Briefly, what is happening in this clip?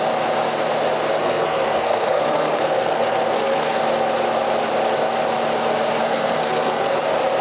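Froth flotation cells running: a loud, steady whirring drone of the agitator motors and air, with a constant hum and no change in pitch.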